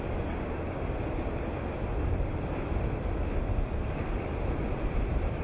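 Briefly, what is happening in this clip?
Steady rumbling roar of a shiploader at work loading iron ore into a ship, mixed with wind buffeting the microphone.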